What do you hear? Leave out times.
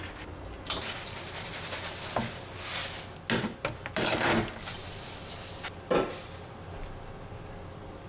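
Hot water poured from a pot into a plastic tub holding a range-hood mesh filter, splashing and running in several spells with short pauses between them.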